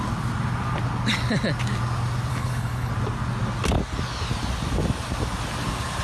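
Car engine idling with a steady low hum, and a car door shut once with a sharp thump about three and a half seconds in.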